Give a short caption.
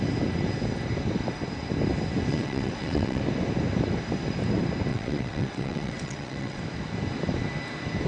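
Fighter jet engines.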